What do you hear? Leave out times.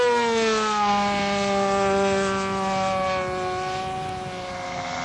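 Engine of a Champion 40 radio-controlled model airplane running in flight.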